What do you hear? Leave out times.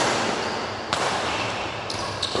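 Badminton rally.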